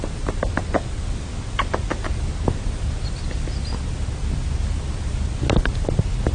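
Scattered soft clicks and taps over a low rumble, with a louder cluster of clicks close together about five and a half seconds in.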